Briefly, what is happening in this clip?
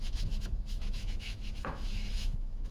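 A detailing brush scrubbing the rubber weather strip and window channel of a car door, wet with all-purpose cleaner: a steady, rapid brushing and rubbing sound.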